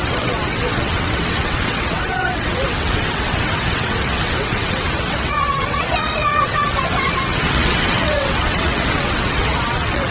Pretorialaan, Rotterdam, Netherlands - Markt Afrikaanderplein
Wednesday´s market. Recorded with binaural Soundman mics
29 December 2021, 14:00